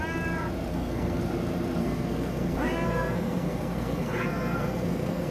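Domestic cat meowing four short times, each call rising and falling in pitch, while its food is being opened.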